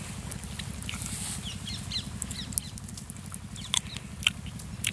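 A low, steady, fast rhythmic thudding runs underneath sharp scattered clicks and rustling close by. A few short bird chirps come about two seconds in.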